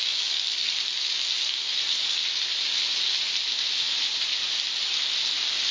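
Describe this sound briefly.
Heavy rain pouring down onto flooded paving, a steady, dense hiss.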